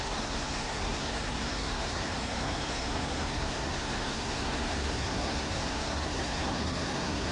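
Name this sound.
flowing water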